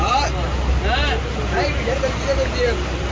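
Men's voices calling out over the steady low drone of a fishing boat's engine.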